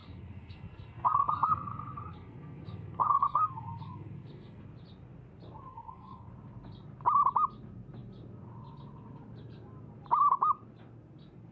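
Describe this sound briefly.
Zebra dove (perkutut) cooing.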